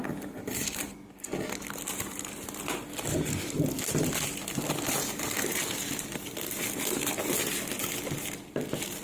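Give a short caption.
Clear plastic shrink-wrap being torn and peeled off a smartphone box.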